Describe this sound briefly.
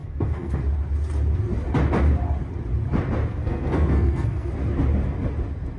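Tobu 50000 series electric train running at speed, heard from inside the driver's cab.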